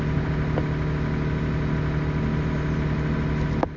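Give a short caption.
An engine idling steadily with a low hum.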